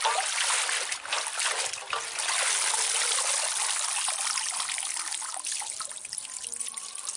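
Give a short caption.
Water sloshing and splashing in a metal basin as handfuls of stem amaranth greens are swished through it by hand and lifted out, the water streaming and dripping back off the leaves.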